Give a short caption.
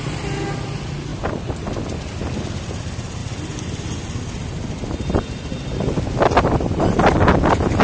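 Street traffic with motorbikes passing and a steady low engine hum.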